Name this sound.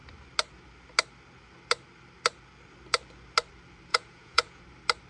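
metronome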